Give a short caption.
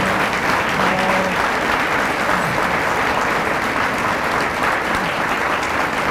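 Audience applauding, the clapping of a roomful of people that breaks out all at once and holds steady.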